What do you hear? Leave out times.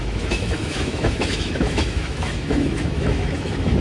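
Passenger coaches rolling past with wheels clattering over rail joints.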